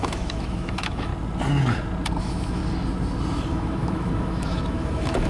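Steady low engine rumble, with a few scattered sharp clicks and knocks.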